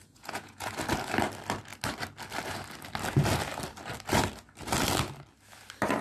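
Plastic poly mailer bag crinkling in irregular bursts as it is handled and opened.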